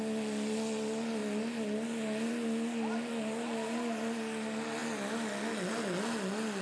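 Dodge Ram Pro Stock Diesel pulling truck's diesel engine held at high revs under full load as it drags the weight sled, a steady high engine note over a hiss of exhaust and tyres. The pitch wavers and dips about five to six seconds in, then steadies.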